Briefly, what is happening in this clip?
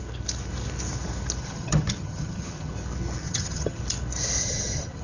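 Close-miked chewing and wet mouth sounds of a person eating soft food, rice and boiled cassava leaves, by hand.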